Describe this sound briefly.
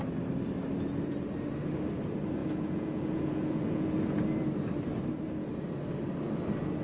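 Truck engine running heard from inside the cab while driving, its pitch rising and falling a little, over a steady rushing noise with scattered sharp ticks.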